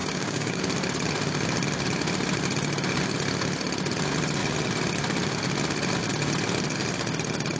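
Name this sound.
model airplane engine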